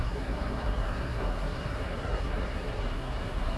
Heidkamp, Bergisch Gladbach, Deutschland - TÜV Rheinland - car security check
Inside the building of the local TÜV station. The sound of cars driving inside the open building and the sounds of different security check mechanics. In the background conversation voices of the stuff.
soundmap nrw - social ambiences and topographic field recordings